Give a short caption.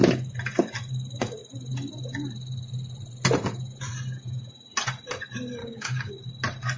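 Irregular sharp clicks and knocks of an LCD monitor's circuit board and its sheet-metal bracket being handled and worked with a screwdriver.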